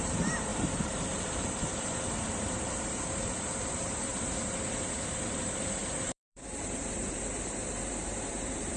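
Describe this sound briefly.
Indian Railways WAG-9 electric locomotive and its freight wagons running past: a steady rumble of wheels on rails with a faint steady hum.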